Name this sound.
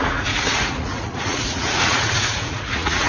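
sponge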